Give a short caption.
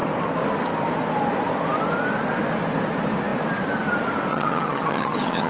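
Emergency vehicle siren sounding over a steady city hum.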